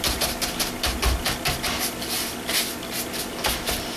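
Fast, fairly even tapping, about seven taps a second, of a paint tool being dabbed onto a paper art journal page.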